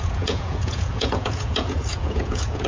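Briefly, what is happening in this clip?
Irregular metallic clicks and scrapes of a hand-held crescent wrench working a rusted nut on a bus's body trim, over a steady low rumble.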